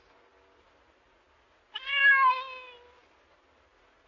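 A cat meowing once, about two seconds in: a single call of about a second that falls in pitch toward its end.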